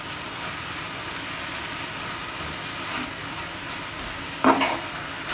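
Keerai (leafy greens) being dry-fried without oil in a kadai: a faint steady sizzle, with a spatula scraping through the greens against the pan, most plainly a little before the end.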